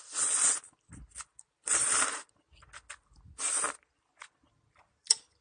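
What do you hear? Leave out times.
A person eating instant noodles with kimchi close to the microphone.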